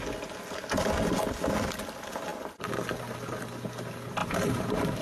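A pet African bullfrog lunging in a plastic tub, with loud, rough bursts of sound: one right at the start, another about a second in and a third about four seconds in.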